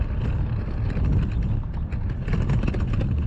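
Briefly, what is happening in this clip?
Honda ADV150 scooter's 150 cc single-cylinder engine running as it rides along a rough dirt track, with tyre noise on the gravel.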